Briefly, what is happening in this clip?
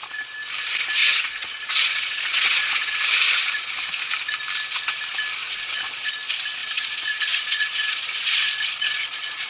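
Beagles baying on a rabbit's trail.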